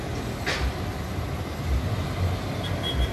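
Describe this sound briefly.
City street traffic: a steady low rumble of engines from a city bus and cars.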